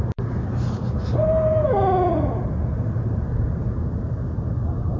Soundscapes > Nature
Owl visit under the Harvest Moon
Recorded on 20251006T20:08:00 on an iphone 16. I went out after dusk to view the brilliant harvest moon and an owl swooped in and landed overhead, presumably to discuss the beauty of the evening (or to inform me I was impinging on their turf, I couldn't quite tell which). In any case it was a beautiful night. This is the only snip i had absent of car traffic.
night, owl, hooting, field-recording